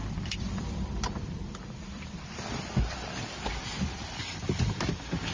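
A few sharp clicks, soft knocks and rustling as a person shifts in the driver's seat of a parked car with its engine off, getting ready to step out.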